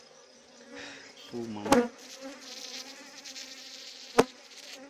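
Honeybees buzzing steadily around an exposed comb on a branch, with two sharp clicks, one about two seconds in and one a little before the end.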